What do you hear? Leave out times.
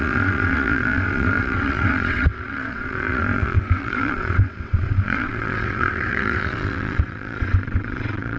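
Race ATV engine heard onboard, running hard at high revs, dropping off briefly several times as the throttle is let off and picking back up, with frequent short thumps.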